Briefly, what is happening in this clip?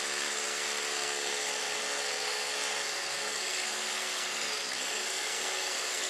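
Corded hammer drill boring an anchor hole into old, hard concrete.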